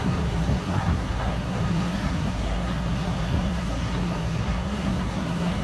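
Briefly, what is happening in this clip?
Sumitomo SH210 excavator's diesel engine running steadily as it digs laterite and loads a dump truck.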